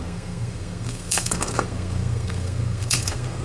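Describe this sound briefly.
Light, irregular clicks and taps of cooking utensils, a wooden spoon and metal tongs, against a frying pan and a metal mesh strainer as fried pieces are lifted out, over a faint low hum.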